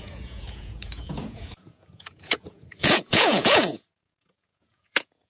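Impact wrench fired in three short bursts, about two and a half seconds in, on the nut of a gear in the timing case of an R190 single-cylinder diesel, the pitch dropping as it runs down after each one. Faint scraping of tools and parts comes before it, and one sharp click follows near the end.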